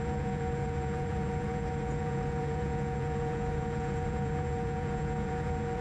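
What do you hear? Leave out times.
Cabin noise of a Boeing 787-8 airliner taxiing, heard from a window seat: a steady low rumble and hiss with several steady whining tones held on top.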